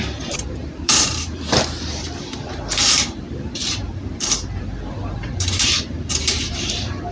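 Kenyan shilling coins clicking and sliding on a wooden countertop as they are counted out by hand: a string of separate sharp clicks and short scrapes, about one a second.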